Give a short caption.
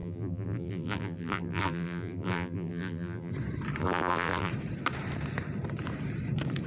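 Dry sandy soil being crumbled and sifted by hand in a plastic tub: scattered soft crunches and grainy trickles.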